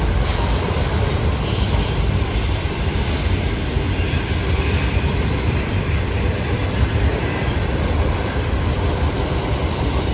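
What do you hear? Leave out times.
Double-stack intermodal freight train of container well cars rolling past close by.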